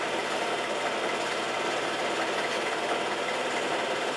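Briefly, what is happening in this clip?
Film projector running steadily, its motor and film mechanism giving an even mechanical whir and clatter.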